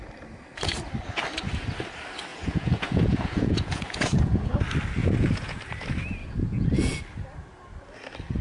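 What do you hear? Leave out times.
Gusty wind rumbling on the camera microphone in uneven surges.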